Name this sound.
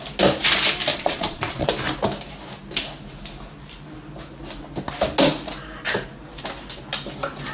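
dog claws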